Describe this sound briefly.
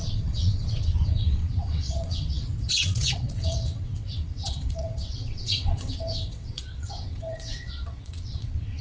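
Barn swallows chirping at their mud nest: sharp single chirps now and then.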